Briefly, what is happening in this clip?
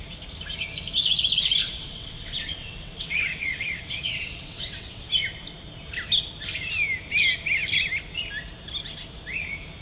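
Several songbirds singing and chirping continuously, their short chirps and trills overlapping, a little louder now and then, over a steady low rumble.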